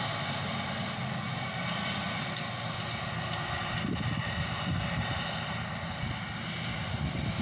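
John Deere 2058 combine harvester running steadily at a distance, a continuous diesel engine and machinery hum. Irregular low rumbles come in from about three and a half seconds in.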